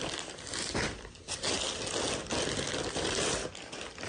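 Plastic packaging bags crinkling and rustling as clothing packets wrapped in clear plastic are handled and laid out, with sharper crackles about a second in and again midway.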